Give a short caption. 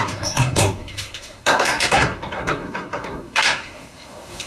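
A heavy wooden door with a push plate being pushed open and swinging back, with a run of knocks, clunks and rustles from handling.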